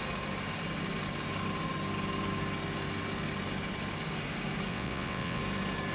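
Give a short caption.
Spinning grinding wheel running with steel ground against it, a steady grinding hiss over a low motor hum.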